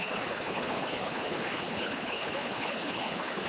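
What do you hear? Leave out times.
A rain-swollen river rushing steadily over rocks, loud and unbroken. Many short high chirps sound over it.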